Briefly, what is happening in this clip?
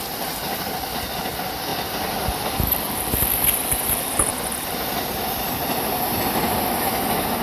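Yokosuka Line electric commuter train passing through the station.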